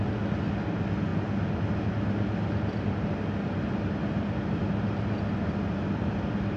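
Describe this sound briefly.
Menumaster Commercial microwave oven running mid-cycle: a steady low hum over an even rushing noise.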